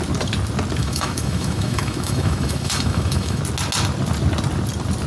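Wood fire crackling: scattered sharp pops and snaps, the loudest three a little past two and a half seconds in and twice around three and a half seconds in, over a steady low rumble of the burning logs.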